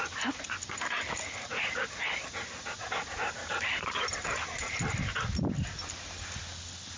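Husky–border collie mix dog making a quick run of short, excited play noises close to the microphone, with a few low thumps about five seconds in; it goes quieter about a second later as the dog runs off.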